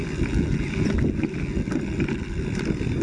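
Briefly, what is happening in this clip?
Mountain bike riding hard down a rough dirt trail, heard from a handlebar-mounted camera: a steady rumble and rattle of tyres and bike over roots and ruts, with many sharp knocks from hits.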